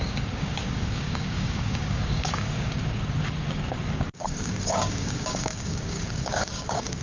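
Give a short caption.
Fried rice sizzling in a metal pot over a wood fire while a metal utensil stirs it, scraping and knocking against the pot.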